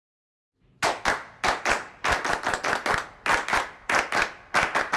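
Two people clapping their hands in a rhythmic pattern, starting about a second in.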